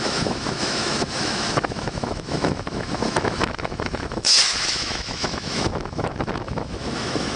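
Hand-held parachute distress rocket launching: one short, sharp, loud whoosh about four and a half seconds in. Steady wind on the microphone and sea noise run underneath.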